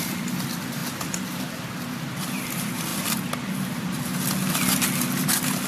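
Dry fallen leaves crackling and rustling, the crackles growing denser and louder near the end, over a steady low hum.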